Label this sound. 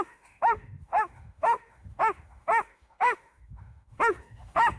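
dog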